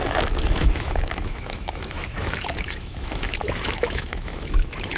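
Lake water splashing and trickling as it is scooped by hand into an open plastic zip-top bag of oat pack bait. It comes as irregular small splashes, with the plastic bag handled in between.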